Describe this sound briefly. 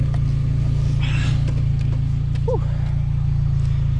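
2005 Lotus Elise's 1.8-litre Toyota four-cylinder idling steadily, heard at the exhaust.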